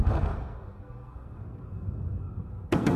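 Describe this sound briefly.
Aerial firework shells bursting with sharp booms.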